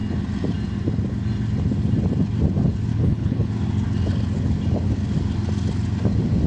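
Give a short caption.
BNSF diesel freight locomotives approaching, their engines' deep rumble growing steadily louder as they near.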